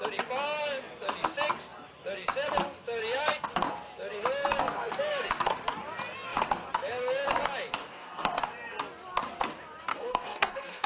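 Steel axes chopping into upright wooden blocks in a standing-block woodchop, several competitors' strikes overlapping in a fast, irregular patter of sharp hits.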